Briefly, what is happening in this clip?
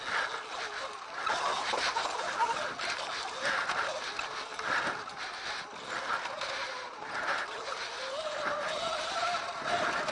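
Electric dirt bike motor whining, its pitch rising and falling with the throttle as the bike climbs a rocky trail, over the rattle and crunch of tyres and chassis on loose rock.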